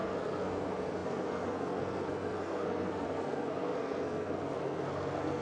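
Motorboat engine running steadily at speed, mixed with the rush of water and wind as the hull planes.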